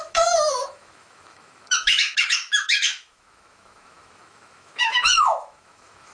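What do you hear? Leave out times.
African grey parrot calling in bursts with short pauses between.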